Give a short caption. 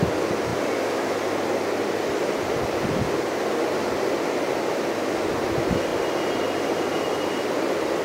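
Steady background hiss, with a marker pen writing on a whiteboard and two brief faint high squeaks.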